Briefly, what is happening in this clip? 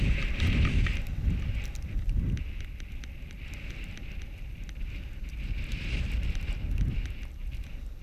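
Wind rumbling on the GoPro's microphone over the hiss and scrape of a snowboard sliding across snow.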